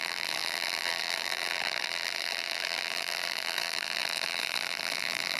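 Valmet farm tractor's diesel engine running flat out under heavy load as it drags a weight-transfer pulling sled, holding a steady pitch.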